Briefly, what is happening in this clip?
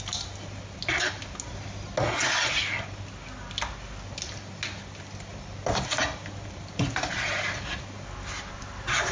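A black nylon spoon stirring yogurt into a thick beef and tomato masala in a nonstick frying pan: wet swishing and squelching.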